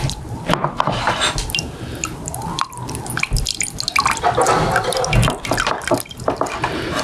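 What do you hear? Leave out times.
Oranges being juiced by hand: fruit twisted on a hand citrus reamer and squeezed, with juice dripping and pouring into a jug and small clicks and knocks of the juicer. The sound is irregular, with no steady tone.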